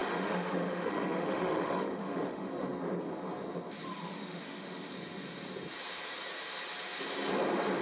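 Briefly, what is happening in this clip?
Heavy tropical downpour: a steady hiss of rain pouring onto the ground and yard.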